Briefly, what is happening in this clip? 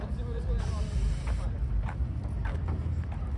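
Steady low rumble of car engines running, with people talking and scattered clicks and clatter over it.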